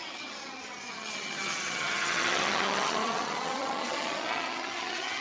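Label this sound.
model jet turbine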